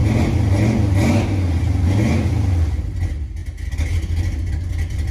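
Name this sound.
truck engine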